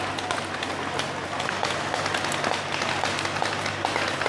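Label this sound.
paintball marker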